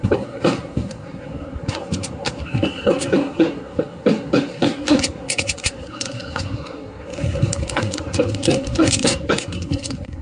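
Irregular sharp clicks and rattles of a plastic-handled pair of scissors with a retractable cutter and its cardboard packaging being handled and opened, busiest near the end.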